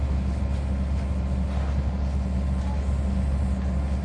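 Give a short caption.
Kobelco SK50 excavator's diesel engine running steadily at a constant speed.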